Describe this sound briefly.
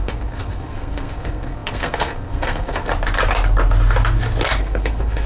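Orange paper mailing envelope being pulled and torn open by hand: irregular crinkling and short tearing sounds.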